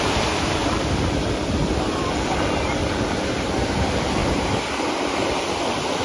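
Steady rushing of wind on the microphone over surf, cutting off abruptly near the end.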